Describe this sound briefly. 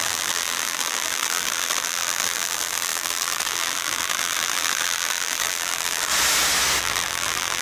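Heavy rain pouring steadily onto a flooded street.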